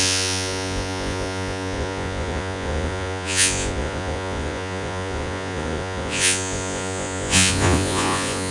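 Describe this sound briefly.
LIRR M7 railcar toilet flushing.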